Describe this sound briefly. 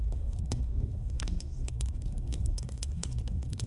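Steady low hum under many scattered faint clicks and crackles.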